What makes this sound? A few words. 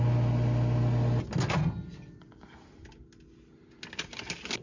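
microwave oven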